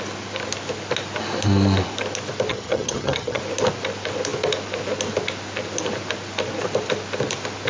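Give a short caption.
Number wheel of an ABUS Tresor combination bike lock being turned digit by digit, giving a run of small, irregular clicks as it detents past each number while being felt for binding on the false and true gates.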